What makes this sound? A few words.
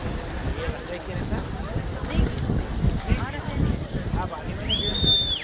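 wind noise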